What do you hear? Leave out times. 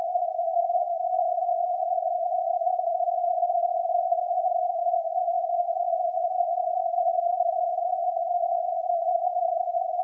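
Receiver audio from a SunSDR2 DX HF transceiver tuned to the 20-metre CW band, heard through a narrow CW filter: a steady hiss of band noise confined to a narrow pitch around 700 Hz, with no distinct Morse keying standing out.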